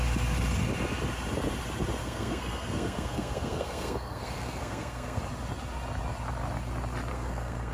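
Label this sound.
wheel loader engine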